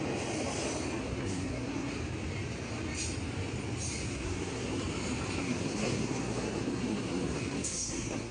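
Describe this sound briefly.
Freight train passing close by.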